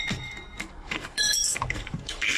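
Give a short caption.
Scattered clicks and metal clinks as an angle grinder is handled and fitted with a fresh cutting disc.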